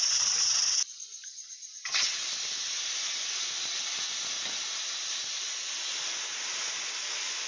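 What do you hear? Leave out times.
Pressure cooker cooking chickpeas, hissing steadily as steam escapes past its weight valve; a few handling knocks come before the hiss settles in.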